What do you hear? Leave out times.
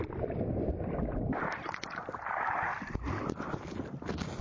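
Water sloshing and splashing, with wind noise and bumps on the microphone.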